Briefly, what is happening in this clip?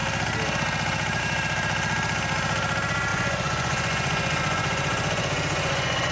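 Yağmur YET-510 walk-behind rotary tiller running as it tills garden soil.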